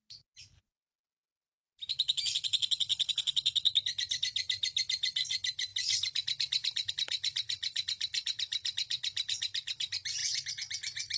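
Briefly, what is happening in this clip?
Lovebird singing its long 'ngekek' chatter: a fast, unbroken run of high, shrill repeated notes.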